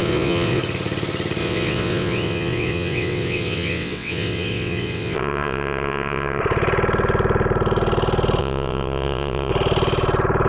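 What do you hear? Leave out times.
Small 79cc single-cylinder four-stroke engine on a mini bike running as it is ridden.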